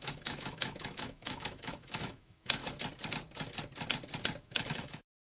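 Typewriter keys being struck in rapid keystrokes, several a second, with a brief pause about halfway, then stopping about five seconds in.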